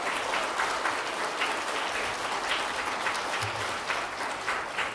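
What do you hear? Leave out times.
An audience of schoolchildren applauding, many hands clapping steadily.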